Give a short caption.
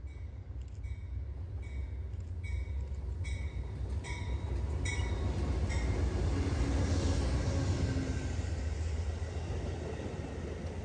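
Amtrak passenger train cars rolling past close by.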